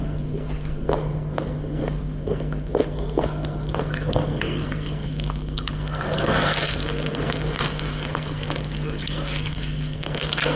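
Close-miked mukbang eating sounds: a woman biting and chewing into a whole roasted dog's head. Scattered short crunches come throughout, busier in the second half, over a faint steady hum.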